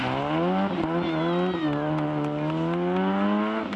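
Peugeot 206 rally car engine accelerating hard away. Its pitch climbs, drops at upshifts about a second in and again near two seconds, then rises steadily through the next gear.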